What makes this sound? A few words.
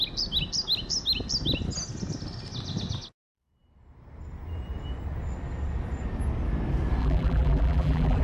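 car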